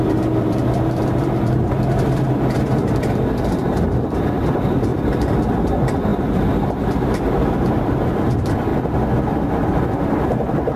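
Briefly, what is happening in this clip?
Inside a patrol car's cabin at high highway speed: steady, loud road and wind noise over the engine's drone.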